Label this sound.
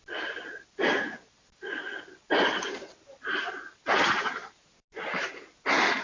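breathing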